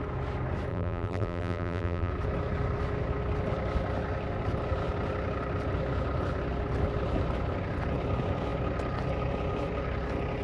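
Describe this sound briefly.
A parked vehicle's engine running steadily, a constant drone with a steady high whine on top.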